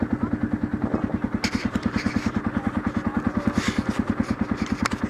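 ATV engine idling with a steady, rapid, even pulsing beat. A few light knocks and rustles from the handlebar-mounted camera being handled.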